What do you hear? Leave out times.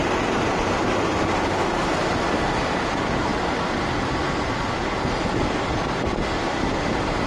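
Steady rush of wind over the microphone mixed with the hum of road traffic on the highway below.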